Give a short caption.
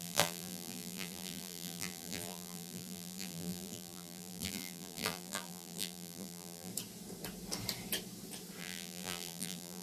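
Steel spoons scraping and clinking against stainless steel plates of raw rice in water, mixed with the crunch of hard raw rice grains being chewed, in many sharp irregular clicks.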